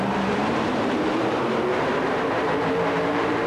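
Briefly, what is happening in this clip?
Supercharged engine of a super modified two-wheel-drive pulling truck running flat out under full load as it drags a weight-transfer sled. The loud engine note holds nearly steady, wavering only slightly in pitch.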